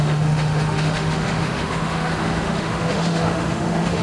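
Steady low hum of an engine running at idle, with faint, scattered short high chirps over it.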